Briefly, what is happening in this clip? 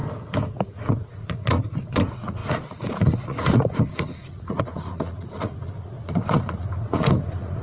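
Irregular plastic clicks and knocks as a washing machine's spin-dryer housing is handled and closed back up, over a steady low hum.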